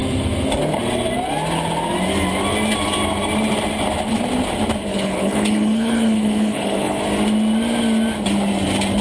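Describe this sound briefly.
Volvo 240 Group H rally car's engine run hard, heard from inside the cockpit. Its pitch climbs, holds and drops again and again as the car is driven flat out on a gravel stage.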